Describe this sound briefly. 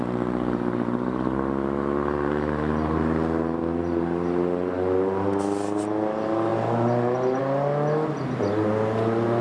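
Vehicle engines accelerating through the gears: a loud engine note climbs steadily, drops at each gear change and climbs again, several times over.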